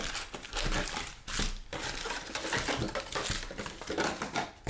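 Trading card pack wrappers crinkling and tearing as packs are ripped open and handled, in irregular crackling bursts.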